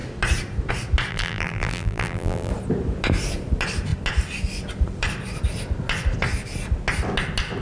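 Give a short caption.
Chalk writing on a blackboard.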